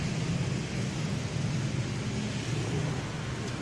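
Steady low rumble of street traffic with motorbike engines running, loud and continuous with no distinct events.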